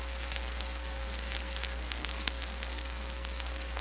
vinyl noise
All the track gaps from a record of the 60's cut together for some extended lofi record noise.
crackle, dust, hiss, lofi, lp, noise, pop, record, static, surface-noise, turntable, vintage, warm